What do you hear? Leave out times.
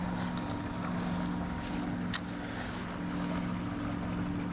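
Steady low hum of a boat motor running over wind and water noise.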